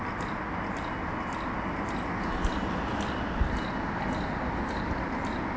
Zelena brána, Pardubice, Česko - Zelena brána
Recorded as part of the graduation work on sound perception.